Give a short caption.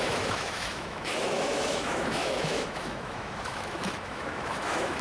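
Killer whales surfacing and blowing.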